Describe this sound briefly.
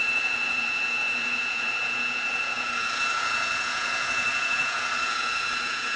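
Vectrax 20-inch variable-speed drill press starting up and running with a steady whine.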